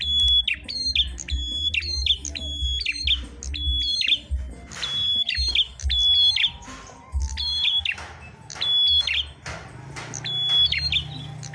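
Caged songbird singing a rapid series of high, clipped, piercing notes, about two to three a second, in runs with short breaks.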